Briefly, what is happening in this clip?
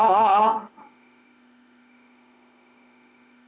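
Steady electrical hum from a computer audio loopback setup.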